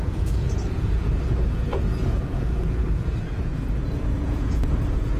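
Metre-gauge electric train of the Centovalli Railway running along the track, heard from inside the carriage as a steady low rumble.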